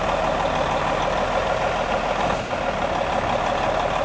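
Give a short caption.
Cummins N14 inline-six diesel engine of a Kenworth T600 semi truck idling steadily.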